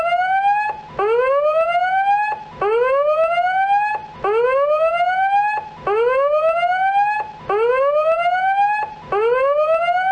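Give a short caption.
Countdown timer's end alarm.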